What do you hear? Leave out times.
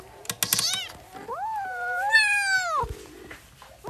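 Kittens meowing over and over, about eight drawn-out calls that each rise and fall in pitch.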